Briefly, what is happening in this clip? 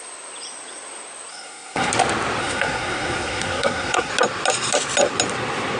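Cleaver chopping on a wooden cutting board.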